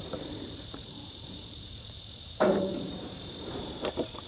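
Steady high-pitched chorus of insects, crickets among them, with one knock about two and a half seconds in and a few light clicks as a combination square and pencil are handled against a wooden rafter.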